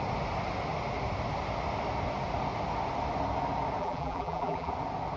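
Cabin noise of a Kawasaki–CRRC Sifang CT251 metro train running in a tunnel: a steady, loud rush of wheels on rail and air, with a faint steady hum.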